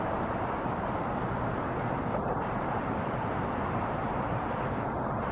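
Steady outdoor hum of distant city traffic, an even rushing noise with no distinct events.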